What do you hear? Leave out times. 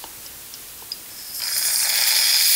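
Aerosol can of brake cleaner sprayed through its straw nozzle into a carburetor's jets and passages to flush them clean.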